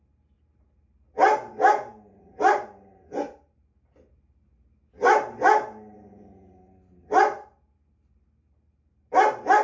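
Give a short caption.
A Belgian Malinois barking at its own reflection in a mirror, taking it for another dog: about fifteen barks in bursts of one to four.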